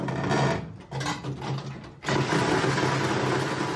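A handheld power cutting tool running in bursts as it cuts through the car's sheet-steel floor pan. It starts abruptly, cuts out briefly about a second in and again about two seconds in, then runs steadily with a low, even pitch.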